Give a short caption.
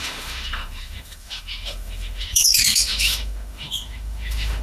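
Japanese quail feeding.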